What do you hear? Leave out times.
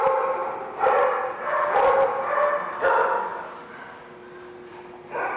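Dogs barking in rough play.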